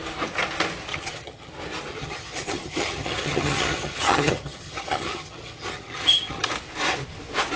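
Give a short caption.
Irregular clunks, knocks and rustling from hands working at a car battery terminal and clearing items and cloth out of a car trunk.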